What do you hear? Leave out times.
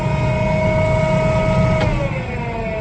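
1978 Chevy Nova's heater fan blower motor running and working.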